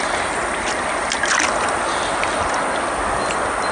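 Shallow stream water running steadily, with a brief splash about a second in as a trout moves in a landing net held in the water.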